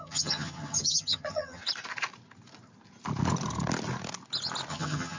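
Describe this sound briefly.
Pet budgerigars and cockatiels chirping and chattering in short, quick calls, in several pieces that change abruptly.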